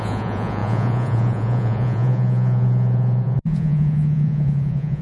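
Car engine and road noise heard from inside the cabin while driving, the engine note rising slowly as the car gathers speed. About two-thirds of the way through the sound breaks off abruptly for an instant and comes back as a steady, slightly higher engine hum.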